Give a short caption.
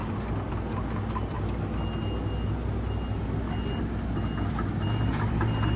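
Heavy diesel earthmoving machinery running.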